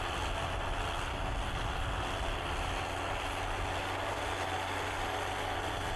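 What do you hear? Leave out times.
John Deere tractor diesel engine running steadily under load while pulling a disc harrow through dry soil. The sound shifts a few times as the view moves between tractors.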